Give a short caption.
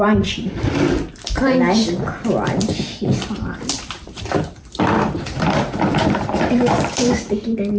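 Children's voices talking and babbling in short bursts, mixed with a few sharp clicks and handling noises.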